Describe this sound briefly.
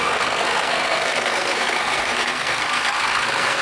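Corded reciprocating saw with a Lenox blade cutting through a car's sheet-metal body and floor, running steadily at full speed.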